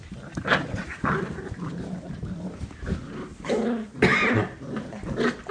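Two poodle puppies play-fighting, giving short growls in irregular bursts, the loudest about four seconds in.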